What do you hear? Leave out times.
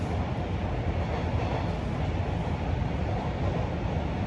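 Bombardier T1 subway train on Toronto's Line 2 heard from inside the car: a steady low rumble as it runs in and slows into a station.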